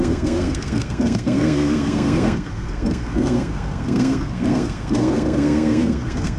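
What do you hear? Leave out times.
Off-road dirt bike engine revving hard and constantly rising and falling in pitch as the rider works the throttle along a rough trail, with frequent brief drops where the throttle is shut off.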